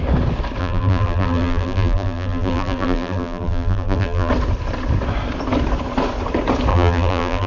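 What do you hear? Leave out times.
Mountain bike descending a steep, rocky trail: tyres rumbling over rock with a run of knocks and rattles from the bike, and wind buffeting the camera microphone.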